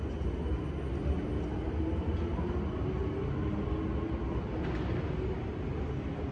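South Western Railway Class 455 third-rail electric multiple unit pulling away from a platform and accelerating over a steady rumble from the train. A motor whine rises in pitch as it picks up speed, and there is a faint click about four and a half seconds in.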